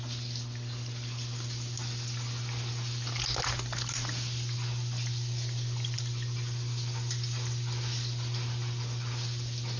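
A hand moving caught cachama about in a container, making scattered sharp clicks and rustles, with a short louder cluster about three and a half seconds in. A steady low hum runs underneath.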